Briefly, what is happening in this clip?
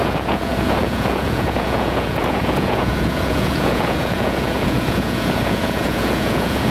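Ultra Heavy-lift Amphibious Connector prototype's engines running steadily, under heavy wind noise on the microphone and breaking surf.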